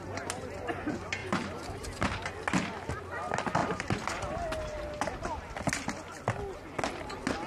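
Rattan weapon blows striking a shield and plate armour in armoured combat: a dozen or so sharp strikes in irregular flurries, with murmuring spectator voices behind them.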